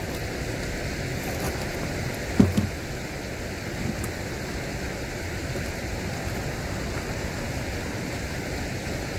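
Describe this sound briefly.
Steady rush of a river running fast over rocks.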